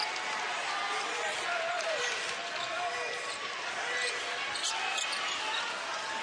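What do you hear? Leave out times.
Basketball dribbled on a hardwood court, its bounces heard as scattered short thuds over the steady murmur and voices of an arena crowd.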